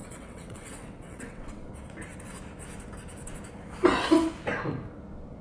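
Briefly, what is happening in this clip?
Felt-tip marker writing on a sheet of paper on a desk: a run of short scratchy strokes as letters are formed.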